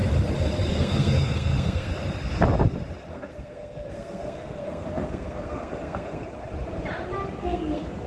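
A red-and-white Kintetsu electric train running past close alongside the platform, a low rumble of wheels on rail. The rumble drops off abruptly about two and a half seconds in as the last car clears, leaving only a faint steady hum.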